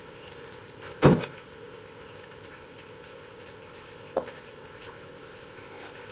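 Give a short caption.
Kitchen items handled at the counter while hoe cake batter ingredients are set out.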